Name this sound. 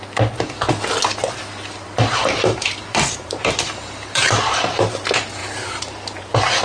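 spoon stirring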